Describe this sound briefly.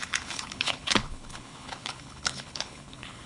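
Plastic card sleeves crinkling and clicking as trading cards are handled and slid into sleeves.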